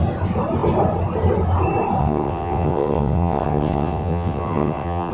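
Old-stock Glasgow Subway train running through the tunnel, heard from inside: a steady, loud rumble of wheels and motors with a low hum. A short high beep sounds once about two seconds in.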